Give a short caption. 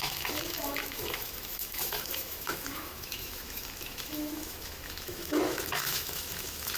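Whole pomfret sizzling in hot frying oil while a slotted metal spatula scrapes and clicks against the pan, lifting the fish out.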